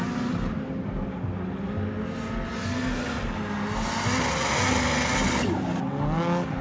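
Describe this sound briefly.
Drift cars' engines revving up and down repeatedly, with tires squealing as the cars slide.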